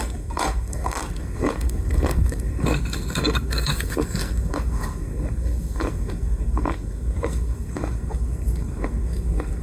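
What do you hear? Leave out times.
Close-miked crunching of Russian chalk being bitten and chewed.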